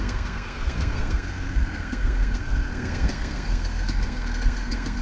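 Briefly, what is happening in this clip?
Dirt bike engine under way.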